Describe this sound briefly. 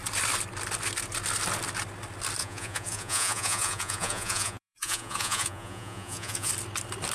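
Plastic sheet crinkling and rustling as soft, freshly cut blocks of homemade soap are pulled apart and set down on it, over a steady low hum.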